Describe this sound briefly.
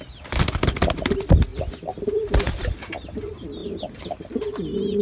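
Cuban Pouter pigeon cooing, a run of low repeated coos.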